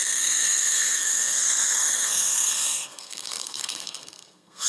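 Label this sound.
spray can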